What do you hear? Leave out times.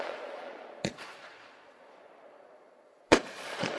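Caliber 'World Champion' 500g firework cake firing shot after shot.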